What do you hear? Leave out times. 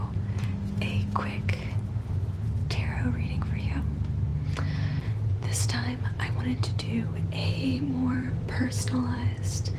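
A woman whispering close to the microphone, in short phrases throughout, over a steady low hum.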